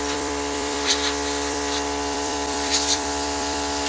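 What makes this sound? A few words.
air compressor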